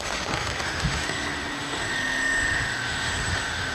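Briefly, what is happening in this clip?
Gusting wind rumbling on the microphone. Under it, the faint steady whine of the model plane's electric motor drifts slightly lower in pitch as the plane passes overhead.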